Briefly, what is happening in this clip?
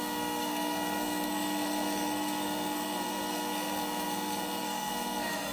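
Electric motor spinning a disc of neodymium magnets at high speed beneath a copper strip, running with a steady whine.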